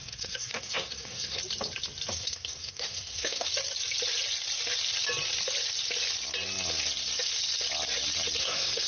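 Onions frying in hot oil in a pan: a steady sizzle, with a utensil stirring and clicking against the pan.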